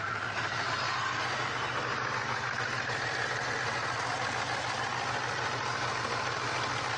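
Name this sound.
car engine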